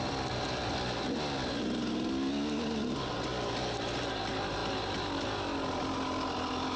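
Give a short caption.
KTM 300 XC-W's single-cylinder two-stroke engine under way, its revs rising and falling again and again as it accelerates and backs off.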